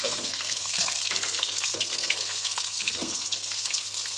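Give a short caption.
Potato cheese balls frying in hot oil in a wok: a steady crackling sizzle, with a few light knocks of a slotted metal spatula against the pan.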